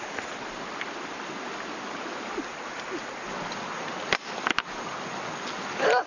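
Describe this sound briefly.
Shallow stream running steadily over rocks.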